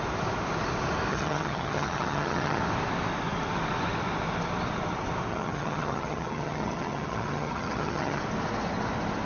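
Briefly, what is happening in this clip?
Steady in-cabin drone of a 1977 Citroën CX 2400 Pallas cruising at highway speed: its 2.4-litre four-cylinder engine with tyre and wind noise.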